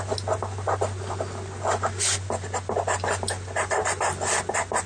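White pastel pencil scratching across pastel paper in many quick, short, uneven strokes, over a low steady hum.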